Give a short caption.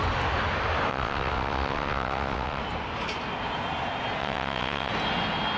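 Airbus A350 twin-jet spooling its engines up for takeoff.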